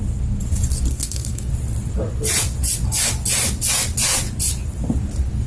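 A Cantu Shea Butter Frizz Free Finisher hairspray bottle sprayed six times in quick succession, about three short hisses a second, misting onto hair.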